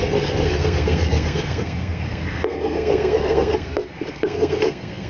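Eggs, sugar and salt being stirred briskly together in the well of maida for porotta dough: a steady scraping rub in short spells, with a few sharp clicks.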